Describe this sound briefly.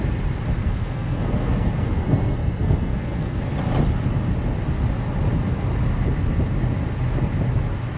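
A heavy engine running steadily, with a few short clanks.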